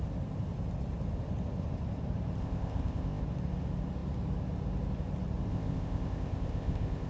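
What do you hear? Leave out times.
Steady engine drone and tyre noise inside a semi-truck cab cruising at highway speed, with a low hum that comes and goes.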